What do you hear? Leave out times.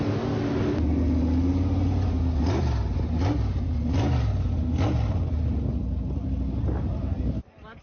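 A pack of sport modified race cars running laps on a dirt oval, the engines' note rising and falling as they circle.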